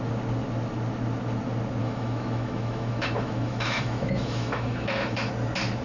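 Steady low hum, then from about halfway a run of sharp clicks and taps from colouring tools being handled on the table.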